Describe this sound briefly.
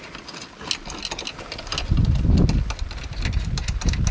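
Ratchet spanner clicking in quick, irregular runs as the strut top-mount nuts are run down.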